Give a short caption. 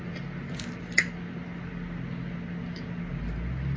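Wet mouth clicks and smacks of someone eating vanilla ice cream, scattered and irregular, over a steady low hum.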